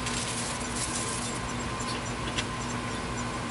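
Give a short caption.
Small hard items clicking and rattling as hands rummage through a drawer of router bits and bagged small parts.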